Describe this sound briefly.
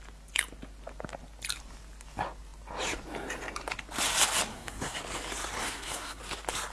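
Close-miked wet chewing and lip-smacking of a person eating soft cake, with frequent sharp mouth clicks.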